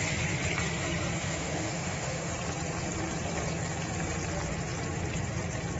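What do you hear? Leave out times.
Garlic soy sauce bubbling faintly in a nonstick frying pan.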